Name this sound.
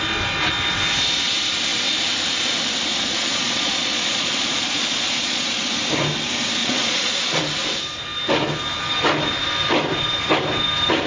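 steam locomotive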